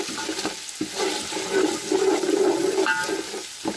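Wooden spoon stirring and scraping fried onions and whole spices around a steel pot while they fry in oil, with a sizzle. Two sharper knocks of the spoon against the pot, about a second in and about three seconds in.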